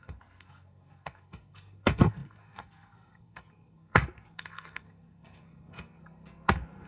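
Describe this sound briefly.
Heavy bolo knife chopping into a coconut's fibrous husk.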